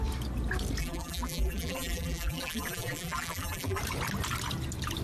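Water dripping and splashing in a rapid, uneven run of small sharp clicks.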